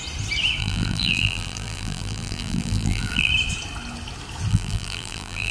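Small birds chirping outdoors: a few short calls early on and a brief trill about three seconds in, over a low, steady rumble of outdoor noise.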